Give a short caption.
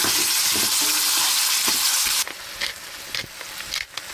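Food frying in a pan, a loud steady sizzle with clicks and knocks of a utensil stirring.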